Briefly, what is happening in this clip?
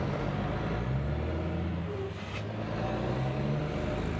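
DAF XF 105 trucks' diesel engines running through open exhaust pipes.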